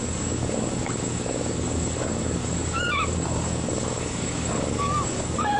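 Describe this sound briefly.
Hairless mother cat purring steadily while nursing her newborn kittens.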